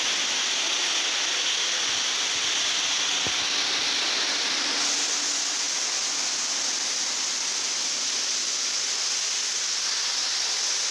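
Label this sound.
water flow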